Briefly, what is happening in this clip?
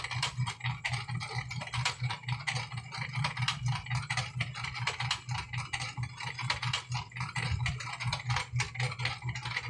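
Rapid, irregular light clicking and ticking over a steady low hum.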